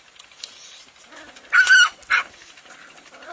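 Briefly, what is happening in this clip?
Puppies feeding on a roasted duck.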